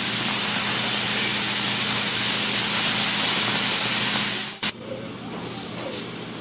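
Marinated shrimp sizzling on a hot electric griddle: a steady hiss that drops off sharply with a click about four and a half seconds in, after which the sizzle is quieter.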